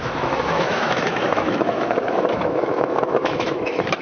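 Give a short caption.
Skateboard wheels rolling over paving slabs, a steady rolling rumble broken by a few sharp clacks of the board hitting the ground.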